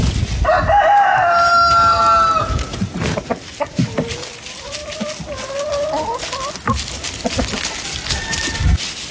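French Black Copper Marans rooster crowing once, a long held crow starting about a second in and lasting about two seconds. A few seconds later a softer, wavering chicken call follows.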